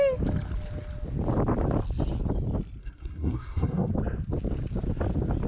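Loud wind buffeting the camera microphone, a dense low rumble mixed with rustling and crackling handling noise as the camera is moved.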